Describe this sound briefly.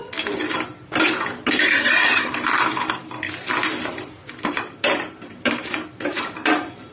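Metal spatula scraping and knocking against a frying pan as whole jackfruit seeds are stirred while roasting, the hard seeds rattling in the pan.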